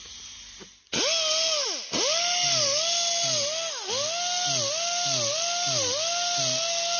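Small straight die grinder with an abrasive sanding disc grinding paint off a car body panel. It spins up about a second in, stops briefly, then runs on as a steady whine that dips in pitch every half second or so. It is stripping a paint blister down to look for rust under freshly applied paint.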